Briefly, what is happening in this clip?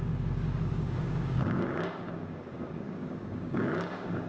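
BMW M550i's twin-turbo V8 revved while standing, first through the stock exhaust with its flaps open: several short blips.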